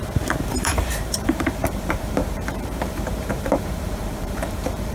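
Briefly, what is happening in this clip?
A cockatiel pecking at seed in a ceramic dish and moving about on the tabletop.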